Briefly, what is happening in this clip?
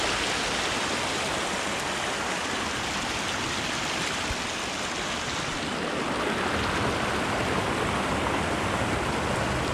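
Shallow river water rushing steadily over a rocky riffle, a constant rushing hiss.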